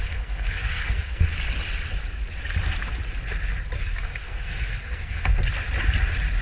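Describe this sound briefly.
Wind buffeting the microphone in uneven gusts, over water hissing and splashing against a kayak's hull as it is paddled through choppy sea, with a few louder splashes.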